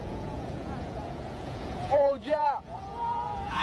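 Steady, loud rumble of surf and wind on the microphone, with people's voices shouting in gliding pitches about halfway through and again near the end.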